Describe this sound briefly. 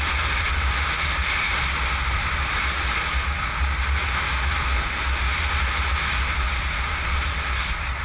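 Steady wind rushing and buffeting over a helmet-mounted camera's microphone as a mountain bike rolls fast along asphalt, with a heavy low rumble.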